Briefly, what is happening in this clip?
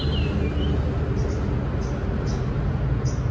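Powered tailgate of a Toyota Corolla Cross closing from the key fob.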